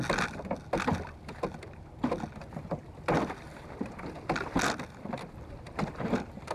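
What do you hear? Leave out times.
Choppy water slapping and splashing irregularly against the wooden bow of a rowing boat under way.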